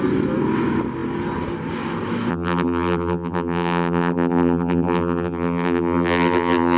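Engines of several racing pickup trucks running hard together, their overlapping pitches rising and falling as they go round the track. The sound swells near the end, then drops off abruptly.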